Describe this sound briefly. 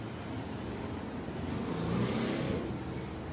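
Aluminium crankcase half of an old Royal Enfield Bullet engine knocking and clunking against the other half as it is fitted over the crankshaft.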